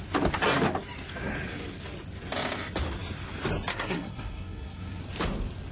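Car doors shutting: about four sharp thuds a second or two apart, the first the loudest, over a steady low hum.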